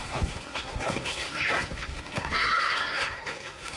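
Two high-pitched cries: a short sliding one about one and a half seconds in, then a longer wavering one that falls slightly in pitch about two and a half seconds in.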